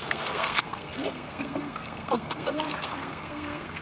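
Water splashing and trickling off a wet mesh fishing net lifted over a bucket, with a short rush of pouring water in the first second. Faint voices talk in the background.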